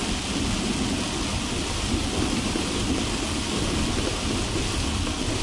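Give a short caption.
Heavy rain on a moving car, mixed with the car's road and engine noise: a steady, even hiss with a low rumble underneath.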